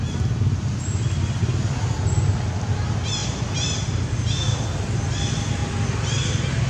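A series of short, high chirping calls, repeated every half second to second from about two and a half seconds in, over a steady low rumble.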